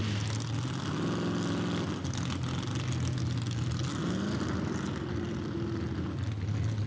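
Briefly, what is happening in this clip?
Small-block V8 engine of a modified pulling tractor, revved in short blips up and down.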